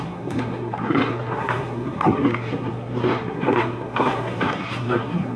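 A person chewing a bite of hard, twice-baked coffee biscotti dunked in coffee: faint, uneven crunches, about two a second.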